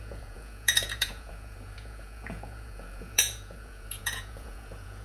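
Metal fork clinking against a small glass bowl of beaten egg whites: several short, sharp clinks spaced irregularly, over a low steady hum.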